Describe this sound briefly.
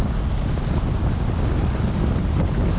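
Steady low rumble of wind buffeting the microphone, mixed with the road noise of a car driving along.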